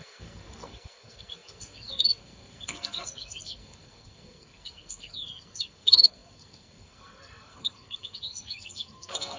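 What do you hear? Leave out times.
Canaries chirping.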